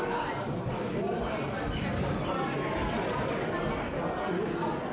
Kurhaus Dangast - cafe ambience
Kurhaus Dangast, popular cafe restaurant for weekenders
(Sony PCM D50, Primo EM172)